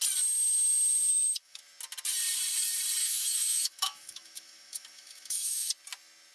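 Pneumatic wrench run in three bursts, the longer two about a second and a half each and the last short, each a loud air hiss with a high whine, loosening the bolts of a truck's bottom cover plate. Short clicks and metal rattles come between the bursts.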